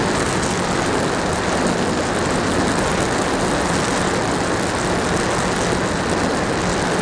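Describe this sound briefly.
Electric motor and propeller of an HK Skipper RC seaplane in flight, heard from a camera on the plane itself: a steady drone with a low hum under heavy rushing air noise.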